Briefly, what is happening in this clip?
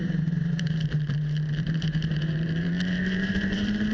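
Formula Enterprises 2 race car's Mazda four-cylinder engine at high revs, heard onboard at speed with wind rush. It holds a steady high note through two quick upshifts.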